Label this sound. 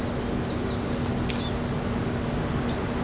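bird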